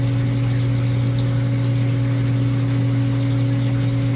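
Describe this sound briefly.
Steady low hum of a reef aquarium's water pump running, with a faint wash of circulating water.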